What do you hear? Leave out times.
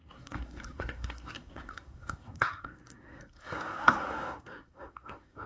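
Close-miked chewing and crunching of a mouthful of rice and spicy braised cutlassfish wrapped in toasted seaweed.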